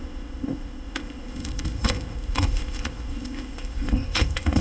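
Metal clanks and scrapes from a long bar levering the old Ford 555 backhoe's steel cab door on its hinges, with low thumps as the door frame shifts. The knocking gets louder and heavier near the end.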